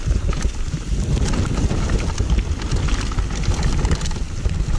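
Trek Remedy mountain bike ridden fast down a dirt trail: knobby tyres rumbling over dirt and leaf litter and the bike rattling with many quick clicks, under heavy wind buffeting on the microphone.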